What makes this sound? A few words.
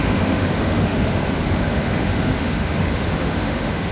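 ocean surf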